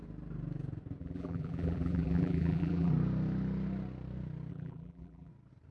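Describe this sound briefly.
A motorcycle engine passing by.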